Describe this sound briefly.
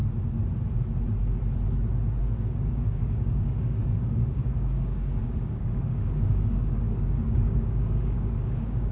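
Steady low road and engine rumble heard from inside a moving car's cabin.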